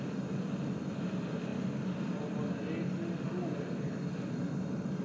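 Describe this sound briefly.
Propane foundry burner running with a steady, even roar, fed at about 20 PSI, its flame swirling around the crucible as the melt heats.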